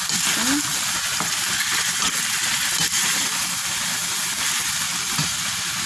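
Raw chicken pieces sizzling and bubbling in their own juices in a frying pan while a wooden spatula stirs and turns them: a steady sizzle with a few light ticks. The chicken's own water is being boiled off before any oil goes in.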